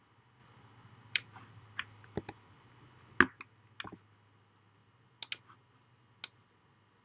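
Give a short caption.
Scattered single clicks of a computer pointing device, irregularly spaced and some in quick pairs, over a faint steady background hum.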